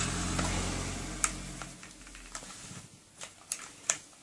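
A few faint, scattered clicks and knocks from a G&G M1 Garand airsoft rifle being handled as its trigger group is pushed back and pulled down to remove it. A low hum underneath fades out about two seconds in.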